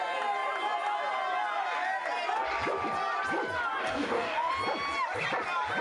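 A crowd of children and adults cheering and shouting in reaction to a battle-rap line, many voices overlapping with high whoops that rise and fall in pitch.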